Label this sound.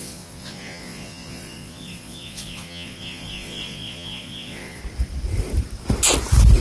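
bird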